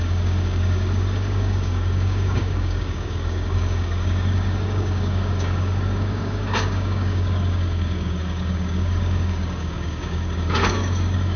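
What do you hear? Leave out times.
Hydraulic excavator's diesel engine running with a steady low drone, broken now and then by sharp metal clanks and knocks.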